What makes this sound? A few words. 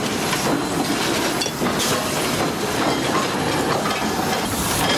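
factory machinery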